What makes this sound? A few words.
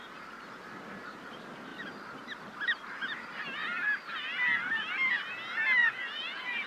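arctic skua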